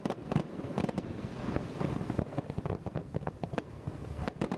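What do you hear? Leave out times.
Aerial fireworks shells bursting in a rapid, continuous barrage of bangs and crackling, one burst running into the next without a pause.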